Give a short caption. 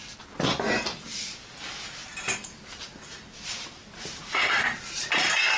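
Steel hand conduit bender and EMT conduit tube clanking and scraping on a concrete floor while the tube is bent and repositioned. The sound is a series of separate metallic knocks.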